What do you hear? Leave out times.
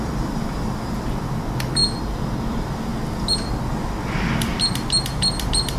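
Hawkeye Firefly 8S action camera beeping as its buttons are pressed to step through the settings menu: short high beeps, each with a small button click. A few spaced beeps.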